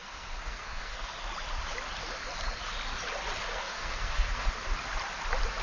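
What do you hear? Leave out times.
Flowing river water: a steady rushing hiss of a small river, with a couple of faint sharp clicks.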